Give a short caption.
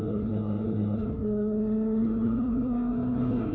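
BMW M2 G87's S58 twin-turbo inline-six running through a TFL Italy catback exhaust with the valves open in Sport+. The engine note climbs and falls as the car accelerates, shifts and eases off, with several spells of rapid crackling.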